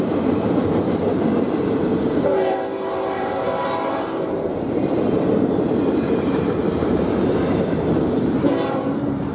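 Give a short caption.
Freight train rolling past close by, the steady rumble of its wheels on the rails.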